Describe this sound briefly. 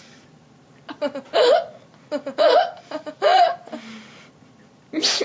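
A young woman laughing in short, separate hiccup-like bursts.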